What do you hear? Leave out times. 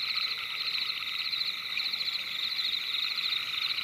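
Steady night chorus of many small calling animals: a continuous fast-pulsing trill in several high-pitched bands, fairly faint.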